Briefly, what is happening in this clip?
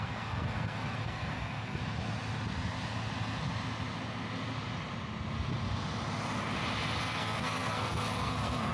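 Versatile DT620 track tractor's diesel engine running steadily under load while pulling a planter, mixed with a thin high whine of drone propellers.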